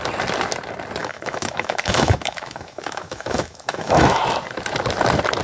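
Heavy 6-mil plastic drum liner, stretched as a bed between wooden poles, crinkling and crackling as a man's full weight shifts onto it while he lies back. One sharp crack comes about two seconds in.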